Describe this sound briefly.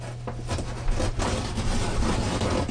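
Large cardboard furniture box being handled and shifted across the floor: rubbing and scraping with several knocks.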